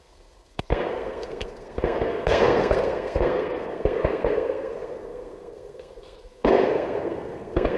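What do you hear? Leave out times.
Shotgun shots from the guns on a driven pheasant shoot, about a dozen in two bursts, each with a long echo through the woodland.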